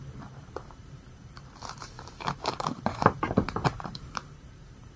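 Clear plastic toothbrush packaging crinkling and crackling as hands handle it, a quick cluster of crackles and clicks in the middle that dies away after about four seconds.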